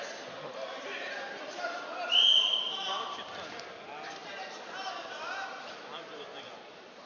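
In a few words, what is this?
whistle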